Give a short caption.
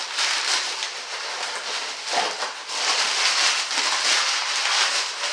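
Crumpled packing paper crinkling and rustling as it is pulled out of a cardboard box, a steady crackly rustle made of many small crackles.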